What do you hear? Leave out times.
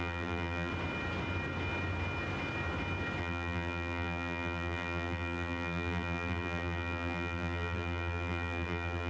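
Freight train of intermodal cars rolling through a grade crossing, with a steady low rumble and a continuous high-pitched ringing tone on top.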